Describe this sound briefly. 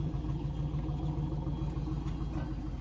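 Turbocharged 4.8-litre LS V8 in a Chevy S10 pickup. The engine runs with a steady drone.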